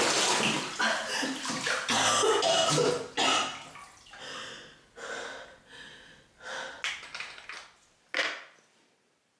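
Bathwater sloshing and splashing around a woman in a tub, followed by her heavy, gasping breaths, which grow fainter with one last sharp breath near the end.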